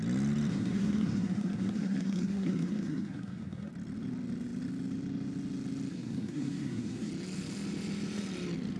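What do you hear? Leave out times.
Engine of a large-scale radio-controlled Yak-11 model aircraft running hard in flight, its propeller note wavering up and down in pitch.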